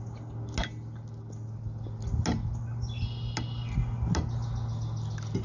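Eating at a table: about four sharp clicks and crunches, spread over the seconds, against a steady low hum. A faint high chirp comes about two and a half seconds in.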